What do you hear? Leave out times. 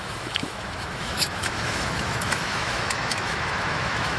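Sea waves breaking on a sandy shore close by.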